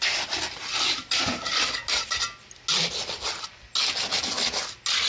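Steel pointed trowel scraping and smoothing freshly poured wet concrete in a wooden stair-step form, in a series of short, repeated strokes.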